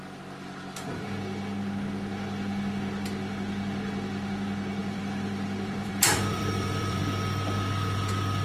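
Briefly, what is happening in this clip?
Siemens Siwamat 960 front-loading washing machine in its intermediate spin.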